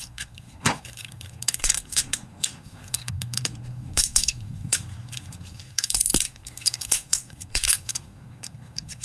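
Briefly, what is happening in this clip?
Breakaway support material being snapped and peeled off a 3D-printed plastic toy figure: irregular clusters of sharp plastic cracks and clicks, with short pauses between.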